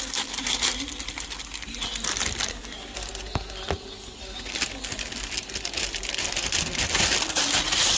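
Clear plastic packaging bag crinkling and rustling as it is handled, with a couple of sharp clicks about halfway through.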